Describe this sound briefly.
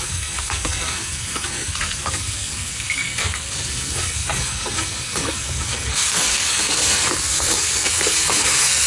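Crabs stir-frying in a steel wok: a metal spatula scrapes and clacks against the pan over a steady sizzle.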